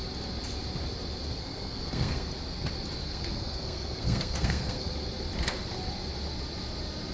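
Electric drive unit of a retractable stadium roof running on a speed test, its motor and gearbox driving a pinion along a toothed rack: a steady mechanical hum with a high whine, and a few clicks and knocks.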